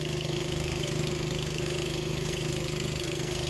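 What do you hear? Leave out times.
Towable boom lift's engine running steadily at one speed, a constant drone that does not change in pitch.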